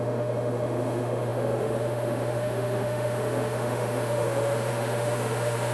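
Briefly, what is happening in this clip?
Electrolux LWI13 washing machine running in its drain stage.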